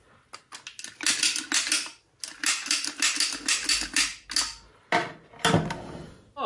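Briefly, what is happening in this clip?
Rapid runs of sharp mechanical clicks from a hand-held, trigger-operated filling gun being pumped as it pushes ground-meat filling into cannelloni tubes.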